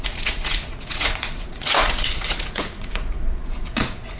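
Shiny foil trading-card pack wrapper crinkling and tearing as it is opened by hand, in irregular crackles with the loudest one about two seconds in.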